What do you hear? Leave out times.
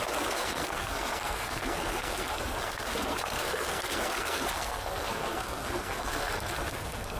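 Aquarium aeration.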